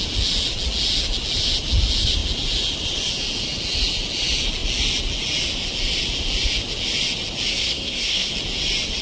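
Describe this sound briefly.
Cicadas calling in chorus: a loud, high-pitched, shrill buzz that throbs rapidly and swells and fades in slow waves without stopping.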